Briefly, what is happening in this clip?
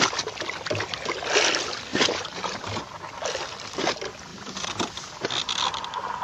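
Sea water sloshing and splashing against a small boat, with scattered short knocks.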